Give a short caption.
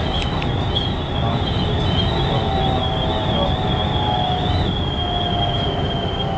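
Keikyu New 1000 series commuter train heard from inside the car: the steady low rumble of running, with a high wavering wheel squeal and a faint whine from the Toshiba IGBT-VVVF inverter drive slowly falling in pitch as the train slows.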